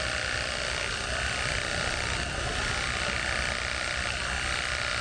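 Worx Hydroshot 20V cordless pressure washer spraying a steady jet of water against a truck's metal grille: an even, continuous hiss, with a low rumble underneath.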